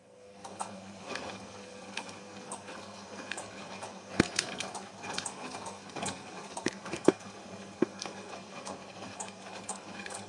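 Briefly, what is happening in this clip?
Front-loading washing machine starting a quick wash: scattered clicks as the program dial is turned.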